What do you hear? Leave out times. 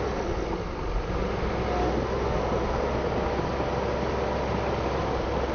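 Bulldozer's diesel engine running steadily.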